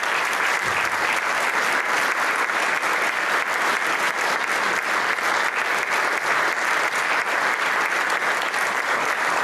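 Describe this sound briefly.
Audience applauding.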